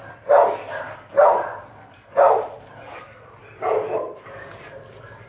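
American Bully dog barking: four single barks about a second apart, the last one weaker and doubled.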